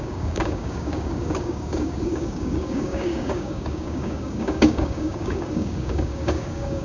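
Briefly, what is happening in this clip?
Street traffic.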